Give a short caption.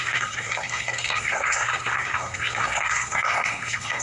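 Swiftlets twittering and clicking continuously, a dense, steady chatter of many short high chirps.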